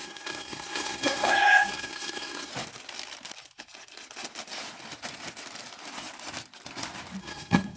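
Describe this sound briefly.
Parcel packaging crinkling and tearing as it is opened by hand, with irregular rustles and small clicks.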